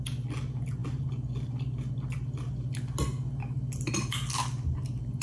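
A person chewing and crunching fried tortilla chips with cheese dip, in many short, sharp crunches, over a steady low hum.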